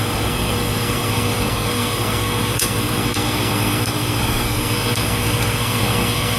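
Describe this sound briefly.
Steady low electrical mains hum in a quiet room, with a few light clicks from a metal sculpting tool working on plasticine clay.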